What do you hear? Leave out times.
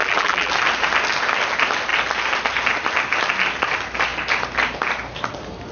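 Audience applauding.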